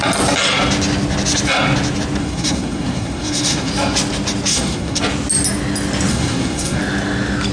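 Pen scratching on paper in short, irregular strokes as a signature is written, over a faint steady low hum.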